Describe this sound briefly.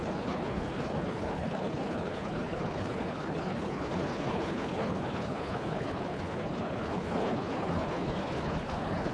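Whitewater rapids rushing with a steady, unbroken noise of moving water.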